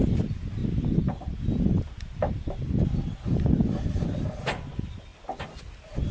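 A wooden trailer tailgate being set back into its stake pockets: wood scraping and bumping, with sharp knocks now and then, the loudest about two-thirds of the way through.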